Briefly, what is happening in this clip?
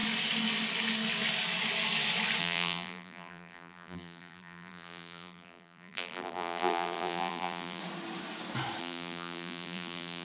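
Grohe Euphoria SmartControl shower system turned on at its push buttons.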